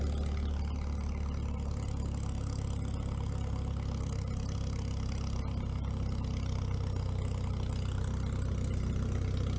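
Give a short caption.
International Harvester TD-6 crawler tractor's engine running steadily under load as it tows a drag through deep snow, a low even drone throughout.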